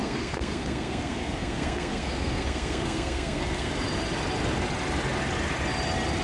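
Busy city street background: a steady low traffic rumble, with one sharp knock about half a second in.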